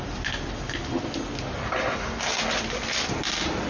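A string of short scrapes and rustles, the loudest three close together near the end, over a steady low hum: hands working wire and paper while winding a coil for a homemade welding transformer.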